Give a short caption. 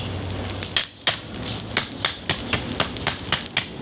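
Hammer blows on hot leaf-spring steel on the anvil.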